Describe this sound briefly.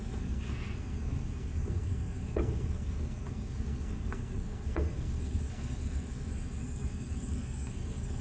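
A few sharp metal clicks and knocks as the air bearing spindle fixture of a tool and cutter grinder is slid and turned by hand.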